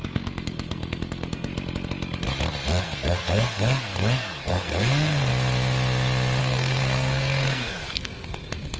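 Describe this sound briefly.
Two-stroke chainsaw cutting through a hardwood log.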